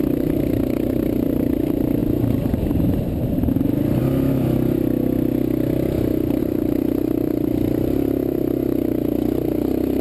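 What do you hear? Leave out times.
Dual-sport motorcycle engine running under way on a dirt track. Its note is steady.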